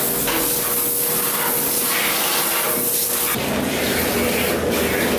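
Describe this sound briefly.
Water spraying steadily from a dog-wash tub's hose sprayer.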